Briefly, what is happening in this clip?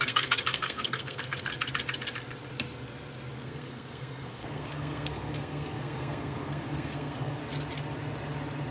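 Steady hum of cafe kitchen equipment.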